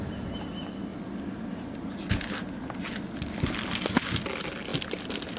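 Deer muzzling and eating from a paper feed bucket held out of a car window: rustling of the paper and crackling clicks, denser from about halfway through.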